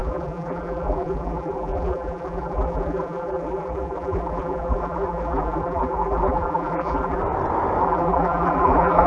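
Wind rushing over the microphone and road noise from a bicycle riding along an asphalt street, a steady rush that grows louder near the end.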